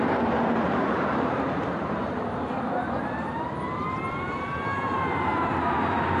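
Fire truck siren wailing, its pitch sliding slowly down and then up and down again, over a loud steady rushing noise.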